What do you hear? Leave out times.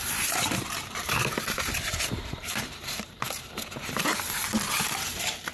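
A rolled paper poster being handled and unrolled: stiff paper rustling and crackling in irregular handling noises, with scattered sharp clicks.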